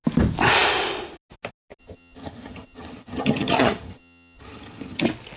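Handling noise of tools and heavy battery cable: a click and a short rustle near the start, scattered light ticks, a louder scraping rustle past the middle, and a few clicks near the end.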